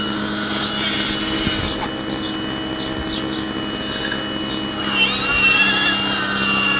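RC model Hitachi 870 excavator running: its motors give a steady whine while the upper structure swings round. From about five seconds in, a higher whine rises and then falls away.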